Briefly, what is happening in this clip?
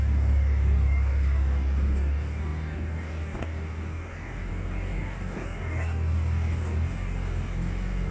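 Rustling of cotton t-shirts being pulled from a pile and held up, with a few sharp clicks, over a low rumble that swells and fades.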